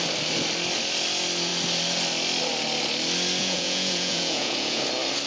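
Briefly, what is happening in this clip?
Gas string trimmer engine running continuously, its pitch wavering up and down as the trimmer is worked along the grass.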